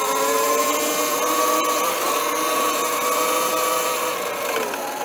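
E Ride Pro SS 2.0 electric dirt bike's 72-volt motor whining under throttle, with wind and tyre noise. The whine rises slightly as the bike picks up speed, holds steady, then drops away near the end as the throttle eases.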